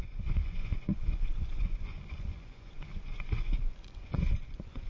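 Baitcasting fishing reel being cranked, heard as a low rumble of handling on the microphone with several sharp knocks, the loudest near the end.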